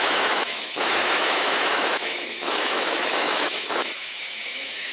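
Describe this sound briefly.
Handheld angle grinder with a thin cut-off disc cutting through square steel tube.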